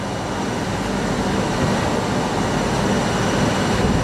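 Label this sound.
train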